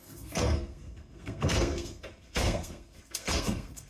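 Four heavy blows against a closed wooden front door from outside, about one a second, as the door is being forced in.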